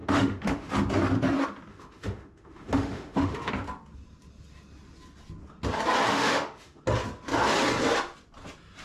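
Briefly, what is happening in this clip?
Hand float rubbed over fresh cement render on a wall, making rasping strokes. A quick run of short scrapes comes first.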